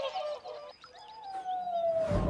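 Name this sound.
swan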